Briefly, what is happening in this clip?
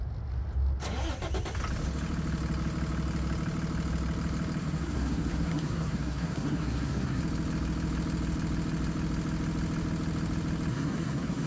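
Cummins 6.7-litre inline-six turbo diesel in a Freightliner M2 truck starting up.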